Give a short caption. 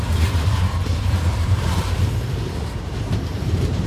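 Venice Simplon-Orient-Express coaches rolling past close by.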